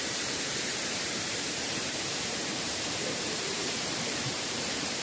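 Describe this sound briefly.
Two waterfalls pouring down a rock face into a pool: a steady, even rush of falling water.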